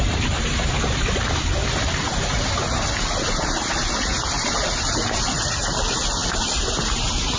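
Steady trickle of running water, with a few faint clicks of footsteps.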